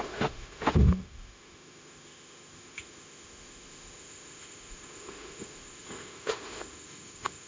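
Steady high-pitched insect chirring throughout. A few thumps in the first second, the loudest about a second in, are followed by scattered faint ticks.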